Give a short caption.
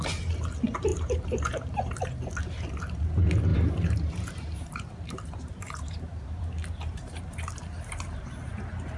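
French bulldog chewing a piece of cooked sweet potato.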